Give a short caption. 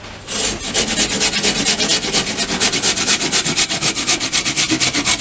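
Hand saw sawing through a turned wooden blank held in a lathe chuck, in fast, even back-and-forth strokes.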